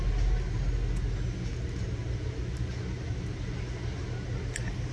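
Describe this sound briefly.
Steady low background rumble and hum, with a few faint clicks.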